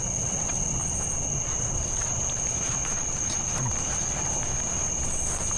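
Chorus of night insects: a steady high-pitched trill held at one pitch, with a fainter second tone below it, over a low rumble.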